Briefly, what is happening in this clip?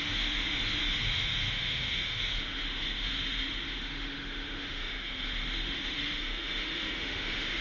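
Arctic Cat snowmobile engine running at a steady cruise, its pitch drifting gently up and down with small throttle changes.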